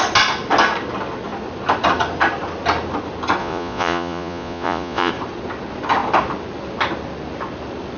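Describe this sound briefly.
Small screwdriver and mounting screw clicking and tapping against the elliptical bike's console mount as the screw is worked into place: irregular sharp clicks in short clusters, with pauses between.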